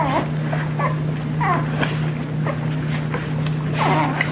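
Two-week-old puppies squeaking and whimpering while they nurse, in several short cries that rise and fall in pitch, over a steady low hum.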